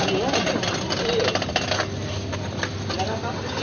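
Voices talking in the background over irregular clicks and rattles from a fire-gutted scooter being wheeled by hand, its charred loose parts knocking as it moves.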